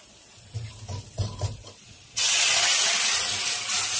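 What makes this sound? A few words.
liquid pouring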